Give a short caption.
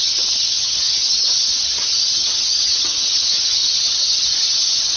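A chorus of cicadas buzzing steadily and high-pitched, with a faint pulsing in its highest notes.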